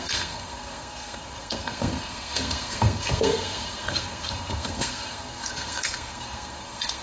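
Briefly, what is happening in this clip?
Small metal carburetor parts and a screwdriver clicking and clinking as a carburetor is taken apart by hand, in scattered light taps.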